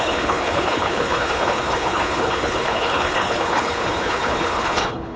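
Clausing Colchester 13-inch metal lathe running with the spindle turning, a steady machine hum and whir. It stops abruptly about four and a half seconds in.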